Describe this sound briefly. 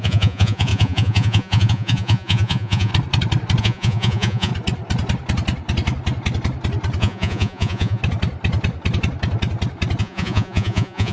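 Harley-Davidson Shovelhead V-twin engine idling steadily, each firing beat distinct.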